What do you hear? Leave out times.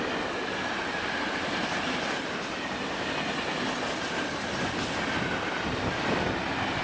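Freight train of empty flat wagons behind a Medway Siemens Vectron electric locomotive passing through the station: steady rumble of wheels clattering over the track, with some wheel squeal.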